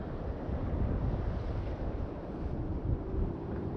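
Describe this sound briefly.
Sea surf washing and splashing against the boulders of a rock jetty, with steady wind buffeting the microphone.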